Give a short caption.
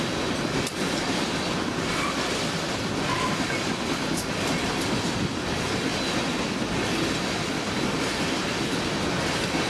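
Canadian Pacific freight train's cars rolling past close by: a steady rumble of steel wheels on rail with clickety-clack over the rail joints. A few sharp clicks stand out.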